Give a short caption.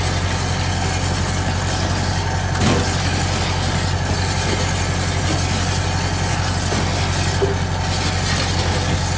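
Garri frying machine running steadily: its electric gear motor hums, turning bevel and spur gears that drive a paddle stirring cassava grits around a steel pan. A few sharp clicks break in.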